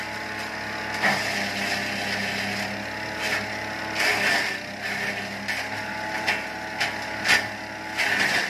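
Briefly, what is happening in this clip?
Wood chipper-shredder with a 7 HP petrol four-stroke engine running steadily while branches are fed in, the blades chipping the wood in repeated crackling bursts. The engine note shifts a few times as the branches load it.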